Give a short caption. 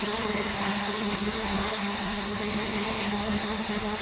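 Small multirotor camera drone hovering: its propellers give a loud, steady whine at one unchanging pitch.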